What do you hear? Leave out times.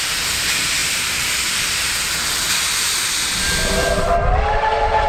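R Class steam locomotive venting steam with a loud, steady hiss.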